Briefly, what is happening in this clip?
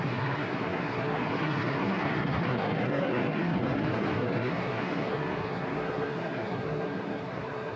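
Cumbre Vieja volcano erupting.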